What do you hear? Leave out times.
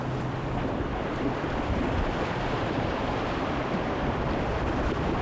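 Whitewater rapids rushing close to the microphone of a kayak on the river, a loud, steady churning of water with no let-up.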